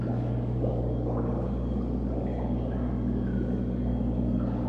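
Pond water gurgling and trickling, over a steady low hum.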